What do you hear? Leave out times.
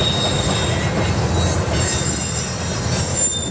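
Freight train of tank cars rolling past at speed: a steady rumble of steel wheels on rail with clicks over the rail joints.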